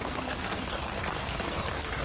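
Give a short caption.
Heavy rain falling on paved streets and pavements, a dense steady hiss of rain with splashing.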